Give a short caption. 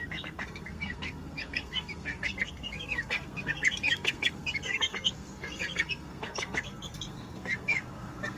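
Young ducks peeping over and over in short, high calls as they feed.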